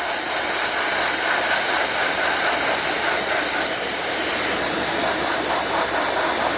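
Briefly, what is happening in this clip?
Dry ice blaster's precision gun blasting continuously: a steady hiss of compressed air and dry ice pellets as it strips adhesive off an alloy wheel rim.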